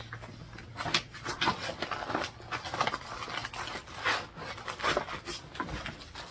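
Paper pattern charts and clear plastic sleeves rustling and crinkling as they are handled and sorted, in short irregular crackles.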